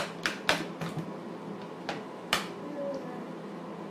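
A toddler banging on a plastic high-chair tray and bowl, making a quick run of sharp taps, about four a second. The taps fade after about a second, and two more come a couple of seconds in.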